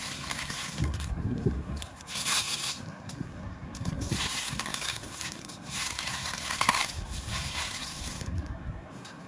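Small candy-coated fennel seeds poured into and stirred by hand in a clear plastic bowl, rattling and rustling in several bursts of about a second each.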